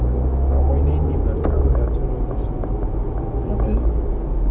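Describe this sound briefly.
Engine and road rumble inside a moving car's cabin.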